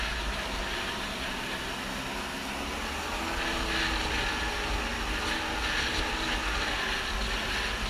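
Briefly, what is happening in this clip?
Kawasaki JS550 stand-up jet ski's two-stroke twin engine running under way, its note dipping and rising several times as the throttle changes, over rushing water spray and wind noise.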